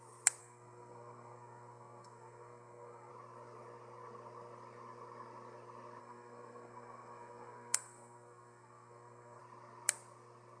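Steady low machine hum, with three sharp clicks: one about half a second in, then two more about two seconds apart later on.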